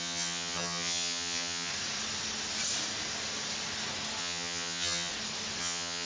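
Production-line machinery running with a steady hiss and a low hum, and several short knocks scattered through, as the conveyor of an LED aging test line moves units along.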